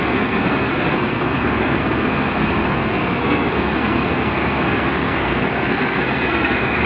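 Tractor-driven Mayur thresher running steadily while threshing isabgol, a loud, even mechanical din, with the Massey Ferguson 241 DI tractor's engine running under it at light load.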